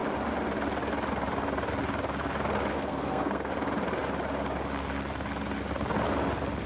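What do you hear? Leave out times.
Helicopter flying overhead, its rotor and turbine running steadily.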